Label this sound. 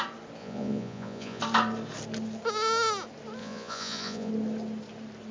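goat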